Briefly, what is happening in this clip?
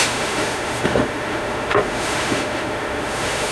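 Plywood panels being slid and set into a dry-fitted shelf box: wood rubbing and scraping on wood.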